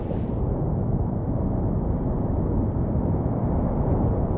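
Whitewater rapids rushing: a steady, heavy, low rushing of fast river water, getting slightly louder toward the end.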